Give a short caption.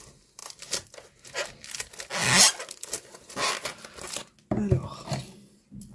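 Packaging on a small boxed kit being torn and picked open by hand without scissors.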